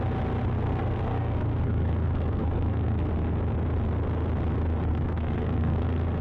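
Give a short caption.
Outboard motor running under way, heard close at the lower unit under a loud, steady rush of spraying water.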